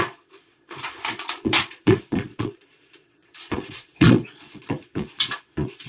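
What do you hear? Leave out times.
Bursts of knocking and clattering as a wooden ledger board is handled and held up against the wall from a stepladder, with short quiet gaps between the bursts.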